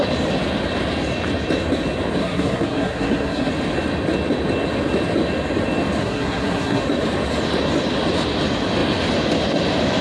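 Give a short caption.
Freight cars, mostly covered hoppers, rolling steadily past: a continuous rumble of steel wheels on rail, with sharp clickety-clack as wheels cross rail joints, coming in small groups as each car's trucks go by.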